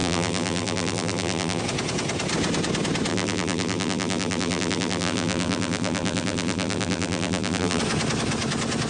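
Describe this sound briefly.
Tripod-mounted heavy machine gun firing long sustained bursts of automatic fire.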